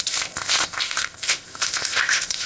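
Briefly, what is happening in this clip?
Thin clear plastic packaging bag crinkling and crackling in the fingers as it is worked open, a quick irregular run of small crackles.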